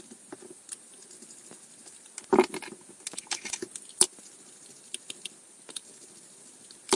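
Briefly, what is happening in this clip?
Scattered light clicks, taps and scrapes of small plastic shaver parts and a screwdriver being handled on a silicone work mat as a cordless shaver is taken apart.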